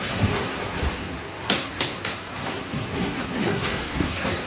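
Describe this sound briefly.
Children performing the kyokushin kata Saiha on foam mats: scattered sharp snaps of karate uniforms on strikes and soft thuds of feet, at irregular moments.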